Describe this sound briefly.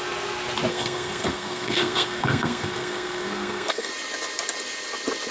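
Sharp clicks and light taps from desoldering work on a circuit board, a spring-loaded desoldering pump and tools knocking on the board and wooden bench.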